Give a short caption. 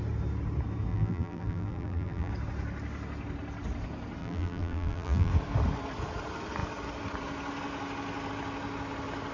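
A 2008 Chrysler Town & Country's 4.0-litre V6 idling steadily.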